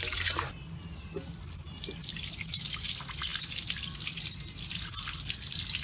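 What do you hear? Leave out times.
Rice and whole mung beans being swished by hand in water in a metal pot.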